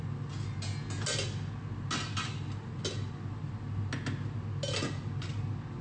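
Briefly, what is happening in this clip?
Kitchen utensils and dishes clattering during food prep.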